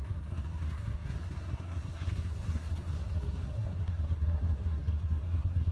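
A steady low rumble, like machinery or an engine running, slowly getting louder.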